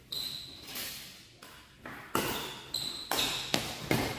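Badminton rackets striking a shuttlecock in a fast rally: a string of sharp hits, roughly half a second to a second apart, each echoing in a large hall.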